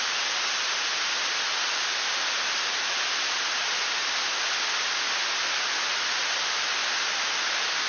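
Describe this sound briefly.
Steady hiss of television static, an even white-noise rush that is strongest high up with little bass.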